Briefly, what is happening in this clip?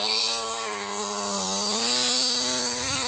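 Small nitro (glow-fuel two-stroke) engine of a rear-wheel-drive RC car running.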